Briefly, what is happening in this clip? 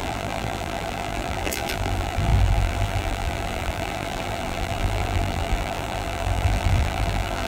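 A road vehicle's engine idling steadily over a faint constant hum.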